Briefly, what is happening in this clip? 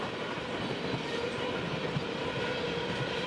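Freight cars of a long train rolling past close by: a steady rumble of wheels on rail, with steady ringing tones running through it.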